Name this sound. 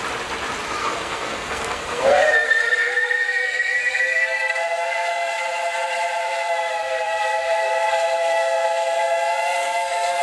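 steam locomotive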